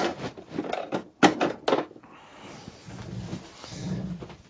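Hand tools clicking and knocking against the mower's metal parts several times, then a couple of seconds of rubbing and scraping, as a small screwdriver works a control cable's end into place.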